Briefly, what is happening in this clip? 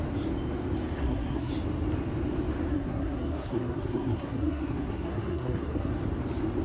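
Steady low mechanical rumble and hum of an underground subway station's machinery, with the escalators running. It holds level throughout, with a few faint ticks.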